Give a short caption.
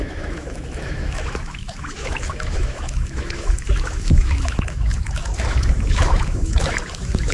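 Wind rumbling on the microphone, with scattered small clicks and handling knocks.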